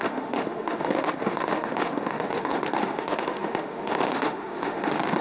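Fireworks display going off: a dense, irregular stream of sharp pops and crackles, several each second and often overlapping.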